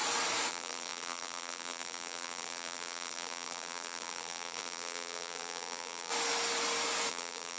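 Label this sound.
vacuum cleaner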